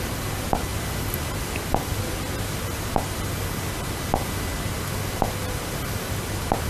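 Computer mouse button clicked six times, one sharp click roughly every second, selecting words one after another.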